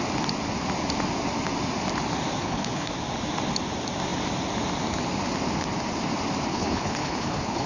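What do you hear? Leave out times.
Whitewater river rapids rushing steadily, with a few short sharp clicks over the top.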